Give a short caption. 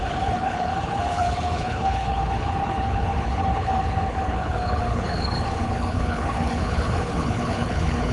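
Metro Expo Line light-rail train pulling out of the station.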